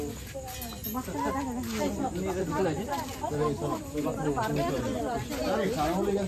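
Several people talking at once in the background, overlapping voices with no single clear speaker.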